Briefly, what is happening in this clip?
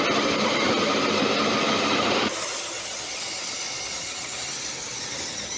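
A 1:12 scale RC Beetle's electric motor and gear drive running as the car drives over stone paving, a steady whirring noise that changes abruptly several times.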